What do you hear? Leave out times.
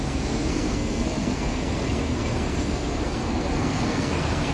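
Steady city street traffic noise: an even, low rumble with no single event standing out.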